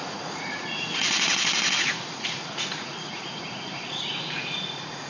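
Airsoft gun fired on full auto: one short burst of about ten rapid shots, about a dozen a second, a little over a second in. Faint bird chirps come and go around it.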